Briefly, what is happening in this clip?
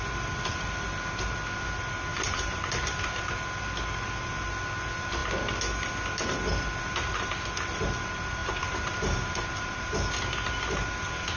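Typing on a computer keyboard: irregular runs of keystrokes with occasional harder key hits, over a steady faint high whine.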